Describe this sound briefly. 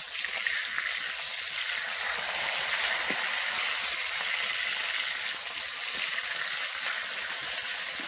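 Whole fish frying in hot oil in a steel wok, with a steady sizzle as they are turned in the pan.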